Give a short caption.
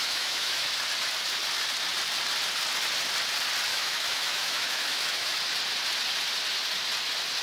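Torrential rain and hail from a supercell thunderstorm.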